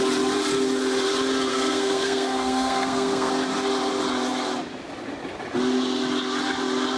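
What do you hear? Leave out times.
Union Pacific 4014 Big Boy steam locomotive's whistle blowing a steady multi-note chord in two long blasts.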